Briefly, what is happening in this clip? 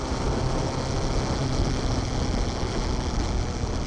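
Motorcycle engine running at a steady cruising speed, with road and wind noise over the microphone.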